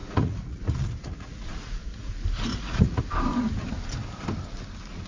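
Scattered knocks and bumps with shuffling, of people moving about inside a wooden box deer stand. The loudest knock comes about three seconds in.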